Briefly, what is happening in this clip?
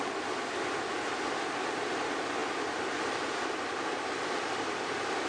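Diesel engine of a loaded inland container ship running steadily as the ship passes under way. It makes an even, unbroken drone mixed with a rushing noise.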